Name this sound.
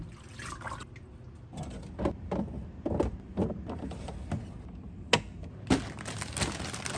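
plastic bins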